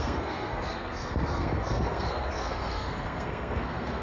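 A woodland bird calling faintly, a quick series of short high chirps about twice a second, over a steady hiss of outdoor background noise with a few soft low thumps.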